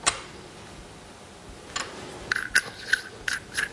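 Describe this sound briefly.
Small metallic clicks and taps of a spanner working the brass main jet and jet holder of a carburettor clamped in a steel bench vise.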